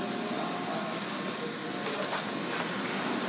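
Steady background hiss and hum with a few faint steady tones, and a few faint taps in the second half.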